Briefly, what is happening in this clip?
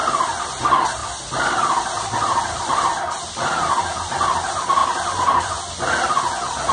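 Graco Magnum LTS 15 airless paint sprayer spraying paint: a steady hiss at the gun.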